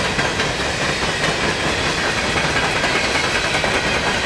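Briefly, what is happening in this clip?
Canadian Pacific freight train's covered hopper cars rolling past.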